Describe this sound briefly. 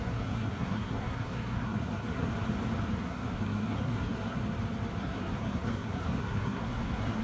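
Gibson/Nordyne gas furnace running steadily, with its motors giving a low hum and a thin steady whine.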